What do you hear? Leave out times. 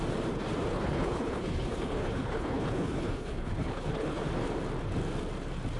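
Heavy rain and gusting wind from a severe squall line beating on a car, heard from inside the cabin.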